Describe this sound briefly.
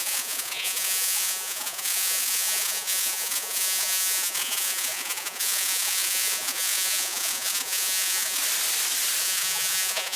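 A thin plastic food bag crinkling and rustling in irregular bursts as a ball of dough is put into it and the bag is gathered around it.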